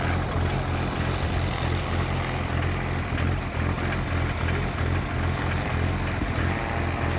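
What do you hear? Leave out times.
Snowcat's diesel engine running steadily.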